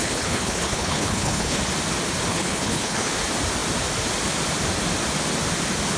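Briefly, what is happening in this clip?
A waterfall rushing steadily as a small cascade pours over rock into a plunge pool.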